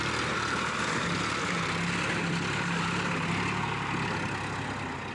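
Sonalika tractor's diesel engine running steadily under load, pulling a rotary tiller through wet paddy mud.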